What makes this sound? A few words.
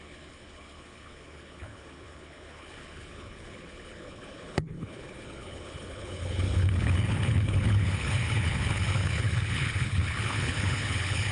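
wind noise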